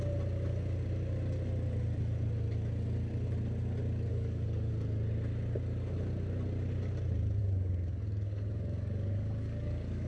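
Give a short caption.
ATV engine running under way along a rough trail, its note rising and falling a little with the throttle.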